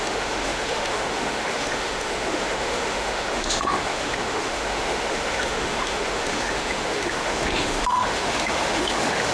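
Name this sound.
water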